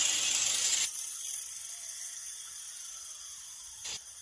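Handheld sander on a fiberglass fender spinning down: its whine falls in pitch over a hiss that cuts off about half a second in. Then quiet, with a faint click near the end.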